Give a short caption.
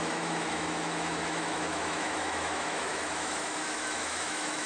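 Diesel train engines running loud and steady at a station platform.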